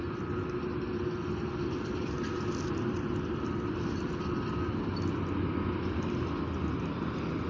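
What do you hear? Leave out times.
Steady rumble of distant road traffic with an engine hum wavering in pitch through it, and one sharp click late on.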